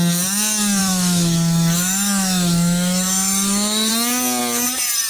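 Oscillating multi-tool with a scraper blade running as it cuts old caulking from under a plastic portlight's trim ring. Its buzz dips and rises in pitch as the blade loads up in the sealant, then goes quieter near the end.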